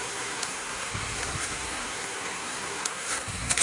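Steady mechanical hum, with a few faint crackles and pops from borax flux melting on a red-hot steel cable. Two low thuds fall about a second in and near the end.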